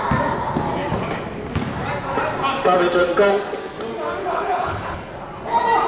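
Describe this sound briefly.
Basketball game on an indoor court: a ball bouncing on the hard floor while players call out to each other, all echoing in a large sports hall.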